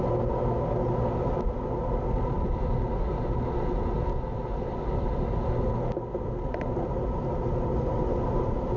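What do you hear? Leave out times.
Steady wind rush on the microphone and road rumble from a road bike riding at speed.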